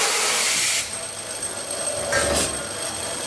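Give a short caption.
Automatic pipe chamfering, drilling and tapping machine running: its vibratory bowl feeder gives a steady buzz while steel pipe blanks rattle along the feeder track.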